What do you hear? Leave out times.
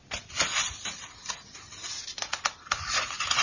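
Paper pages of a bound booklet being turned and rubbed by fingers.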